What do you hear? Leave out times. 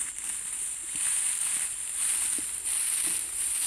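Dense resam (iron fern) being trampled and pushed down.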